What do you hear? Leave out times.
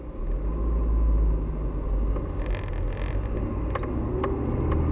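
A car driving in city traffic, heard from inside its cabin.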